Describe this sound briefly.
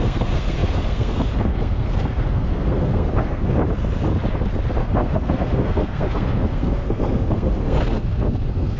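Wind buffeting the camera microphone of a mountain bike moving at speed, a heavy steady rumble, with tyres crunching over loose gravel and dirt and short rattles from the bike on the rough trail.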